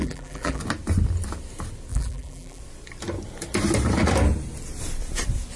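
Light clicks and knocks of handling: a plastic fabric-softener bottle and the plastic detergent drawer of a washing machine being moved, with a louder scraping knock about four seconds in.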